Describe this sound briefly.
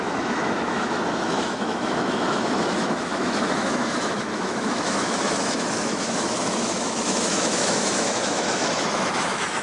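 GWR King class four-cylinder 4-6-0 steam locomotive 6024 King Edward I passing with its train: a steady rumble of exhaust and wheels on rail.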